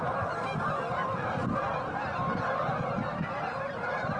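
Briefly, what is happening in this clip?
A large flock of geese flying overhead, hundreds of birds honking at once in a dense, steady chorus.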